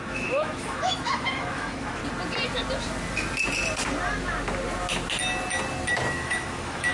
Łeba, Polen - Łeba - playing 'Speed-Hockey' on a rainy day
Łeba - playing 'Speed-Hockey' on a rainy day. [I used Olympus LS-11 for recording]